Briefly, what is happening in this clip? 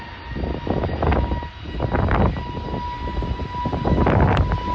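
Airbus A320-family airliner's turbofan engines spooling up to takeoff power.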